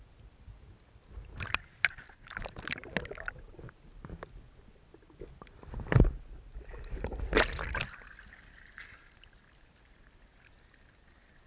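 Water sloshing and splashing as a small fish is held and let go under the surface, heard muffled with the microphone in the water. There are clusters of sharp knocks early on, one heavy thump about six seconds in, and a louder splashy burst just after it.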